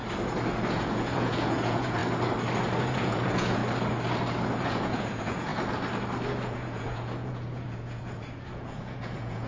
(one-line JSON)
{"title": "University of Colorado Boulder, Regent Drive, Boulder, CO, USA - Game room and Bowling room", "date": "2013-02-01 17:00:00", "description": "There are many different sound in here", "latitude": "40.01", "longitude": "-105.27", "altitude": "1660", "timezone": "America/Denver"}